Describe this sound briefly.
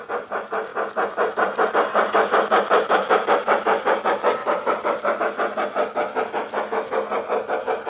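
Sound-decoder steam-locomotive chuffing from a Hornby Hogwarts Castle model, played through a small speaker in the tender.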